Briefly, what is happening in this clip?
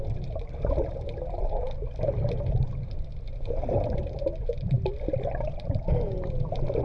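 Seawater sloshing and bubbling around a GoPro carried by a swimmer in the open sea.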